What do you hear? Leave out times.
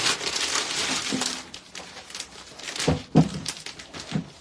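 Clear plastic wrapping crinkling and a silk saree rustling as it is unwrapped and handled. The rustling comes in bursts.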